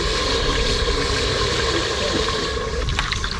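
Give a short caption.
Gravy bubbling in an aluminium pot over a wood fire.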